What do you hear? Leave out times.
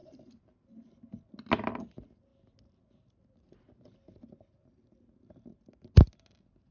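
A small screwdriver working screws out of a plastic speaker panel: scattered light scrapes and ticks of metal on screw heads and plastic.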